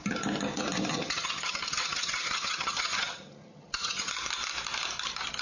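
A metal fork beating eggs in a glass Pyrex measuring cup: rapid clicking of the tines against the glass, in two runs with a short break about halfway through.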